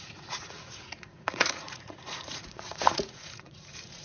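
Thin plastic bag crinkling as a wrapped power bank is handled and lifted out of a cardboard box, with sharp rustles or taps about one and a half seconds in and again about three seconds in.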